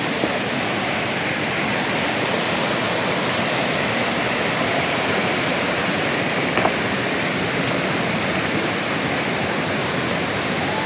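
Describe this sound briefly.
Steady rushing of water from a rocky stream and waterfall, even and unbroken.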